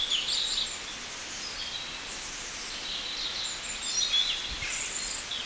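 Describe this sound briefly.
Birds chirping faintly and irregularly, short high calls coming and going throughout, over a light hiss of outdoor background noise.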